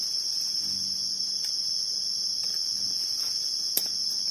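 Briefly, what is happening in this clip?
Steady chorus of forest insects, a continuous high-pitched trilling.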